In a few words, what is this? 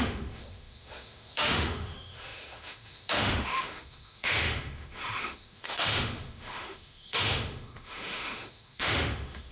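hammer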